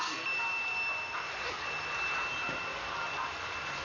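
Busy street-side shop ambience: a steady hiss of background noise with faint distant voices, a light click near the start, and a thin steady high-pitched whine that starts just after it.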